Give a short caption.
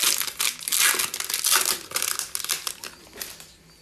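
Foil wrapper of a 2019-20 Panini Mosaic basketball card pack being torn open and crinkled as the cards are pulled out.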